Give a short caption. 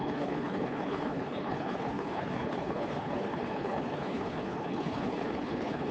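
Electric local train running steadily along the line, heard from on board: a continuous rolling rumble of wheels on rail with faint steady motor tones that come and go.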